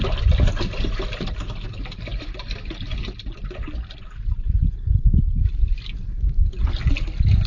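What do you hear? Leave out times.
Liquid poured from a plastic jug into a cooking pot over a wood fire.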